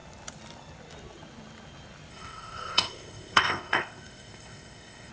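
A cooking spoon clinks and knocks against a pot and a ceramic plate as vegetables are added to a creamy sauce and stirred. There is a faint clink about half a second in, then three sharp clinks between three and four seconds in.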